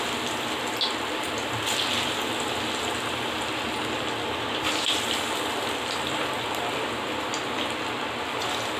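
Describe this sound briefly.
Pakodi batter of masoor dal and drumstick leaves deep-frying in hot oil in an iron kadhai: a steady sizzle with occasional sharper crackles and pops.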